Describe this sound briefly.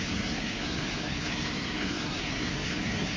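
Short ribs sizzling as they sear in a hot sauté pan, over the steady rush of a gas range with several burners lit.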